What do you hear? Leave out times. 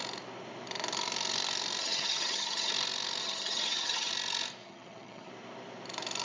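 Turning tool cutting the spinning rectangular mahogany blank on a wood lathe: a rough, interrupted cut as the tool meets wood and air in turn past the centre of the blank. The cutting noise drops away briefly several times where the tool comes off the wood, while the lathe keeps running.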